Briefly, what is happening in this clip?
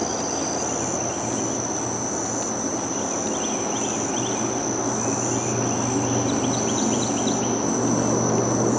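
Outdoor insect chorus: a steady, high-pitched trill that never lets up.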